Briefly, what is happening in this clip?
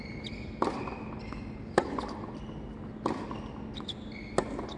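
Tennis baseline rally on a hard court.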